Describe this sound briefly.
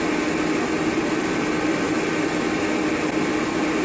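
Caldwell TIG 250 GP inverter welder switched on and idling, its cooling fan giving a steady hum with a faint tone.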